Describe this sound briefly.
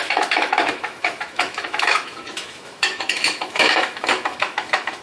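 Handheld electric power tool cutting a notch into the edge of a steel fender.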